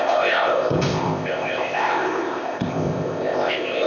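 A football struck twice, with sharp thuds about a second in and again near three seconds, among players' shouts and calls echoing around an empty stadium.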